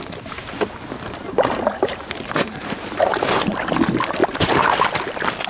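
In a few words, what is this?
water splashing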